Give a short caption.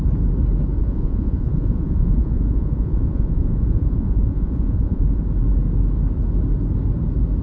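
Steady rumble of engines and airflow inside the cabin of a Boeing 737-700 on short final, with flaps extended for landing.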